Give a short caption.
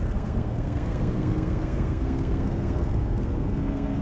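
KTM 690 SMC R's single-cylinder four-stroke engine pulling hard on track, its revs climbing and dropping back again and again through the gear changes. Heavy wind noise on the helmet microphone runs under it.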